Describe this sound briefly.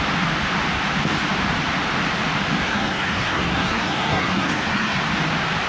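Steady, even hiss of outdoor forest ambience.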